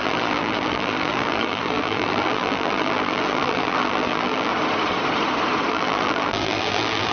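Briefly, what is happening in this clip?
Roller coaster train running along steel track, a loud, steady rumble.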